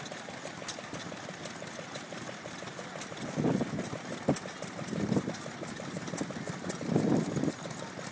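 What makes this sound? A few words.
steam engine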